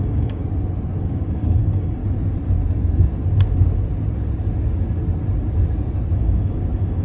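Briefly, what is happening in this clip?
Steady low rumble of a car driving at road speed, heard from inside the cabin.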